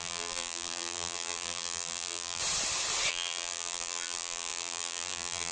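Potato sticks deep-frying in hot oil during the first, par-cooking fry, with a steady sizzling hiss. A brief, high rising chirp about halfway through stands out above the sizzle.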